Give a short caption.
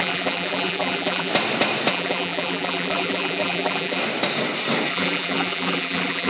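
Blu Max 110 power hammer forging a red-hot bar.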